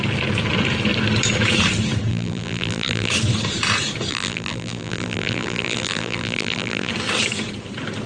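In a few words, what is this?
boiling pot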